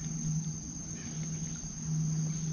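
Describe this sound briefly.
Steady insect chorus: a continuous high-pitched trill that holds one pitch without a break, with a faint low hum underneath that comes and goes.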